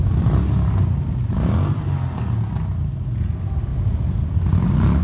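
A parade of motorcycles, mostly Harley-Davidson V-twins, rumbling past in a continuous stream. The sound swells louder three times, about half a second in, about two seconds in and near the end, as bikes rev and pass close.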